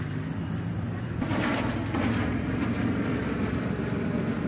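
Street traffic: a motorcycle engine runs close by with a steady low hum. About a second in comes a brief loud rush of noise that peaks twice.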